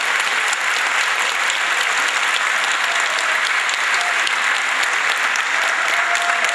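A large crowd clapping steadily, dense and continuous applause from a congregation.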